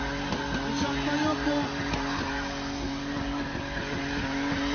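Car engine held at steady high revs, one constant pitch, over a busy mix of other engine noise.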